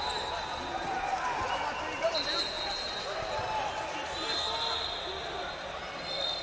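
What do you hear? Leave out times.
Busy wrestling-hall ambience: a steady murmur of crowd voices in a large echoing room, cut by several short referee whistle blasts from the mats.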